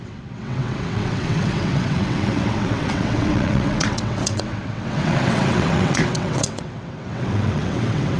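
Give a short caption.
Irregular sharp clicks and taps of tools and handling on a mixer's circuit board during desoldering work, over a low, uneven background rumble.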